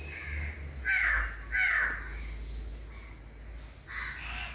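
Crows cawing: two harsh caws close together about a second in, and another weaker one near the end, over a low steady rumble.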